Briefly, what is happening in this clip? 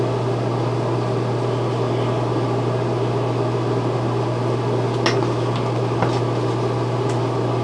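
A fan running with a steady low hum.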